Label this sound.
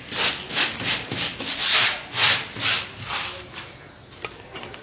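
hand sweeping soil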